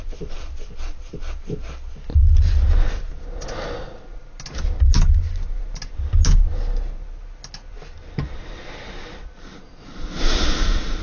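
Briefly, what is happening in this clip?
Computer mouse and keyboard clicking.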